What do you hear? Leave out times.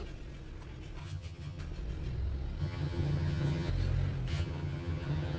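Tin snips cutting a cork-sheet gasket strip for a transformer tank's oil seal, giving a handful of sharp clicks at irregular intervals.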